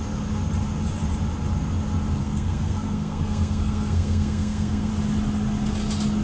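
KONE passenger lift travelling down the shaft: a steady hum over a low rumble as the car moves.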